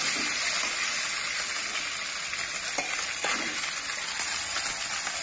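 Hot ghee sizzling steadily in a stainless steel pan as cooked, mashed rice is tipped in, with a few light taps of a spoon against the steel vessel. The sound drops out for a moment near the end.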